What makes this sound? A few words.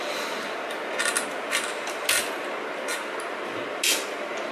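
screwdriver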